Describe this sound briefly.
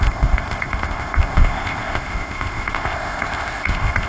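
Mountain bike in motion over pavement: irregular sharp clicks and rattles as the bike jolts over the road surface.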